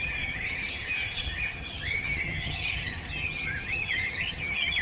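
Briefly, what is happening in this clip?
Small birds chirping and twittering continuously, many overlapping quick calls, over a low outdoor rumble.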